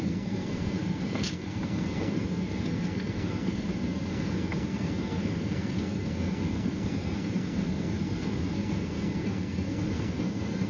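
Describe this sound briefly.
Cabin noise of a Boeing 767-300 taxiing: the jet engines and airflow make a steady low rumble.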